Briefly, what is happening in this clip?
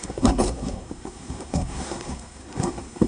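A damp hardboard (Masonite) backdrop sheet being bent slowly by hand around a curve: scattered knocks, rubbing and small creaks from the flexing board.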